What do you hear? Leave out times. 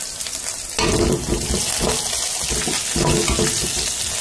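Chopped onions and red chilli powder sizzling in hot groundnut oil in a metal pot.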